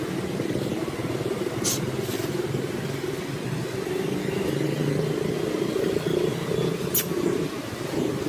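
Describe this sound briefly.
A steady low mechanical hum, as of an engine running.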